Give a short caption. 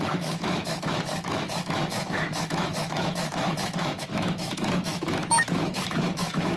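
Hand-powered pull-cord food chopper (Bunbun Chopper) worked with quick repeated pulls, its blades spinning and rattling as they mince carrot and other vegetables inside the plastic bowl: a steady whirring clatter.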